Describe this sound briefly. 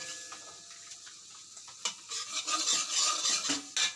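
Metal spatula scraping and stirring a thick paste frying in a metal wok, with sizzling.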